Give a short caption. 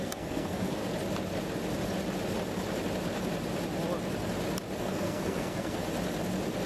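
Heavy farm machinery running steadily, a continuous loud mechanical din with a constant low hum.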